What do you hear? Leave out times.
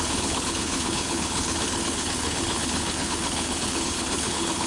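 Miniature steam donkey's vertical boiler hissing steadily with escaping steam.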